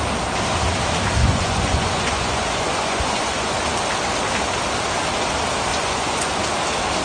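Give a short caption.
Heavy tropical downpour pouring steadily onto garden leaves and waterlogged ground, an even, unbroken hiss of rain.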